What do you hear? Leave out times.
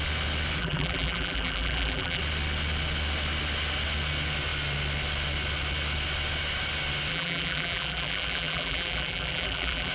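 Blade 130 X radio-controlled helicopter in flight, picked up close by a camera strapped to its frame: its electric motors whine steadily.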